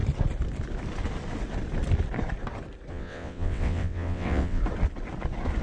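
Specialized Levo e-mountain bike rattling and knocking over a rough dirt trail at speed, with tyres rolling on earth and leaves and a steady rush of wind on the microphone.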